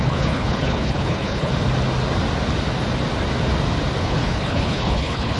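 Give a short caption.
Snoqualmie Falls pouring into its plunge pool: a steady rushing noise with no breaks.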